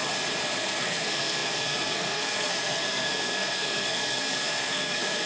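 Mitsubishi F-2 fighter's single F110 turbofan running steadily in a ground engine run-up: an unbroken jet roar with a steady high whine.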